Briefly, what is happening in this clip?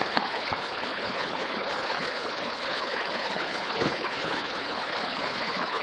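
Shallow river running steadily over rocks, a constant rushing flow.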